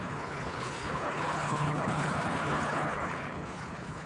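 Small coloured-smoke fireworks hissing as their fuses burn and they start pouring out smoke; the steady hiss swells in the middle and then eases slightly.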